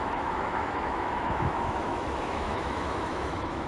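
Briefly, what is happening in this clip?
Distant jet engine noise across an airfield.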